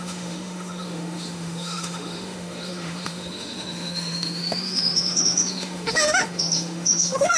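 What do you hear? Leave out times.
Birds calling.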